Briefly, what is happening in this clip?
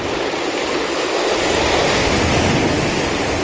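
Sea surf breaking and washing against a rocky shore in slow swells.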